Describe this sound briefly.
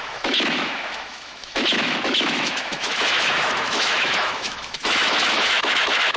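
Dense automatic gunfire in long overlapping bursts.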